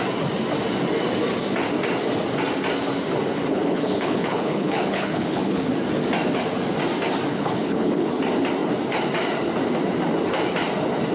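Kintetsu 80000 series Hinotori electric limited express pulling out of an underground station platform and running into the tunnel. A steady rolling rumble is broken by scattered sharp clicks.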